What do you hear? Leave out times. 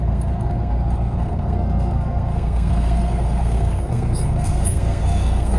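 MAN NG363 Lion's City articulated bus running, heard from inside the cabin: a steady low engine and driveline rumble.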